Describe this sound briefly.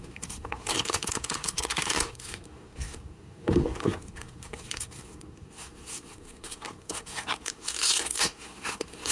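Old paper banknotes handled by hand: irregular bursts of rustling and crinkling as bundles are riffled and fanned, with a paper wrapping band torn off a bundle.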